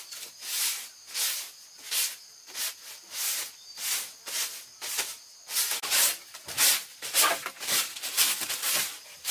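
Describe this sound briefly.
Crickets or other insects chirring steadily and high-pitched.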